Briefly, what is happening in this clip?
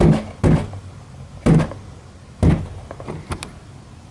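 Folded cardstock parts of an origami combination lock being turned and slid by hand: papery rubbing and scraping with small clicks.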